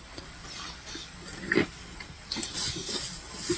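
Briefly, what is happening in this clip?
Male lions feeding on a zebra carcass, with short, sharp crunching and tearing sounds as they bite into bone and flesh.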